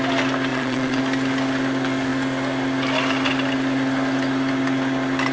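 A steady low mechanical hum over a faint even hiss, with a few soft clicks.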